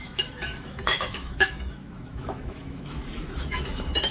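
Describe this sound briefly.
Tableware clinking through a shared meal: spoons and other cutlery tap against bowls and plates in irregular, sharp clinks, with a steady low hum underneath.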